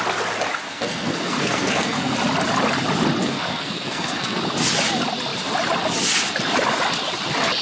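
Steady rushing noise of wind on the microphone, with hands scraping and scooping through loose dry sand; two short hissing scrapes come about four and a half and five and a half seconds in.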